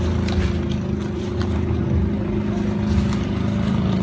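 A motor running steadily with a low drone, under faint rustling and flicking of banknotes being counted by hand.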